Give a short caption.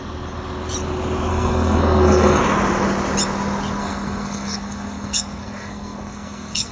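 A motor vehicle passing on a road.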